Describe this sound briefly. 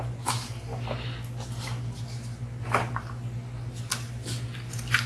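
Disposable plastic gloves crinkling as a silicone loaf mold is peeled away from a block of set pine tar soap: scattered soft rustles, creaks and small taps.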